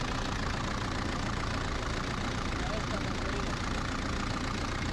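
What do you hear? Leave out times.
VM four-cylinder turbodiesel engine of a classic Range Rover running steadily, just brought back to life on a borrowed battery after sitting in a scrapyard.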